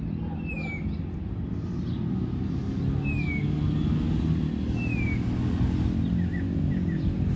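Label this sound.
bird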